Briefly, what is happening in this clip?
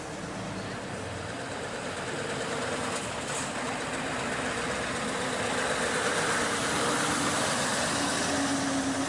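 Heavy trucks rolling past in a slow convoy: diesel engines running and tyres on the road.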